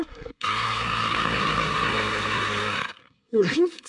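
Cordless battery-powered mini tyre pump running steadily for about two and a half seconds, inflating a moped's flat rear tyre. It starts and stops abruptly.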